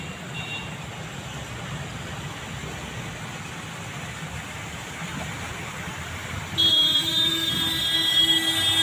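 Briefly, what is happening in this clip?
Traffic on a flooded road: a steady wash of engine noise and tyres hissing and splashing through standing water.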